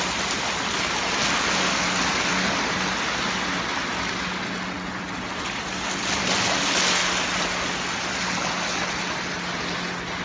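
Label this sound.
sea waves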